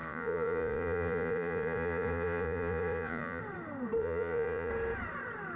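Underwater scooter (diver propulsion vehicle) motor whining, its pitch rising, holding, then falling away about halfway through and again near the end as it speeds up and slows down, with a steady hum that cuts in and out.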